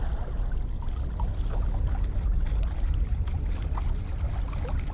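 Water trickling and lapping along the hull of a Hallberg-Rassy 44 sailing yacht moving slowly through calm water, with small splashes scattered over a steady low rumble.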